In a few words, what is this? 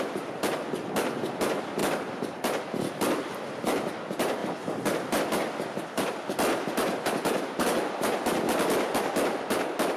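fireworks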